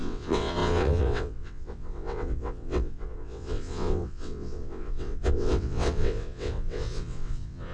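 Scattered small clicks and rustles of a USB cable being handled and plugged into a car's dashboard USB port, over a steady low hum.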